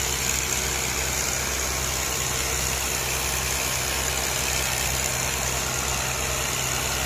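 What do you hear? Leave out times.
Ford 3610 tractor's three-cylinder diesel engine running steadily under heavy load, hauling a loaded sugarcane trolley.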